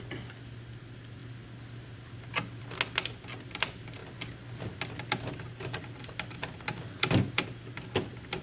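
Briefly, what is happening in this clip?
Irregular clicks and taps of a screwdriver driving screws into the bezel of a Coinco Mag bill validator, with the metal bezel and plastic housing knocking as they are handled. A steady low hum runs underneath.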